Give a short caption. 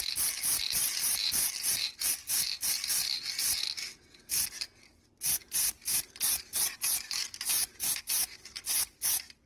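Aerosol spray paint can hissing in runs of quick short bursts.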